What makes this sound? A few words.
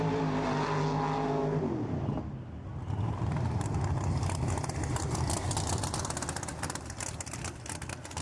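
drag car engine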